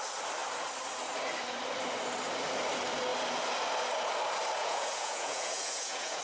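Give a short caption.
Container freight train's loaded flat wagons rolling past close by: a loud, steady rumble and rattle of steel wheels on the rails, with a thin squealing tone from the wheels.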